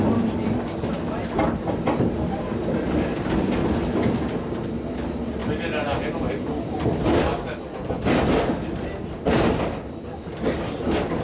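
Inside a historic wooden tram car running along the track: a steady rumble of steel wheels on the rails with rattling from the car body, and a few louder knocks in the second half.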